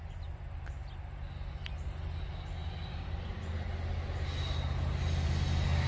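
Diesel locomotives of an approaching Norfolk Southern freight train, a low steady engine drone growing steadily louder as the train nears.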